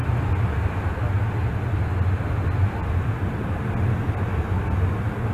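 Steady low rumble inside a light aircraft's cockpit in flight on approach, with airflow and airframe noise mixed together and no clear engine note.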